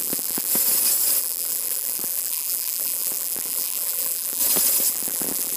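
Angle grinder grinding a steel bar: a steady hiss of the disc on the metal over a steady motor whine, with scattered light clicks.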